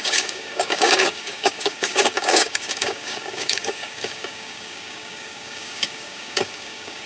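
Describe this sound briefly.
Hand tools and small parts clicking and clattering as a hand rummages in a compartmented tool box.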